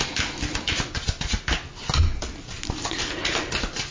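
A tarot deck being handled and shuffled in the hands: a run of faint, quick card clicks and slaps, with a louder soft thump about two seconds in.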